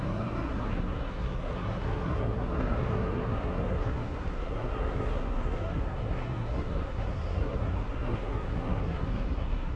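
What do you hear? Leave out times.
Yamaha NMAX scooter's single-cylinder engine running under way, under a steady heavy rush of wind and road noise on the camera microphone.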